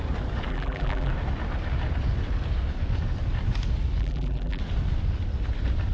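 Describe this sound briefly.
Wind buffeting the camera's microphone during a bicycle ride, a heavy low rumble, with a gritty crackle of the bike's tyres rolling over winter pavement.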